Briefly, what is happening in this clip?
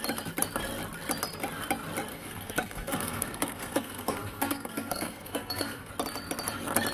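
Dense, rapid clicking and clattering, like a mechanism or small hard objects, over a faint steady low hum.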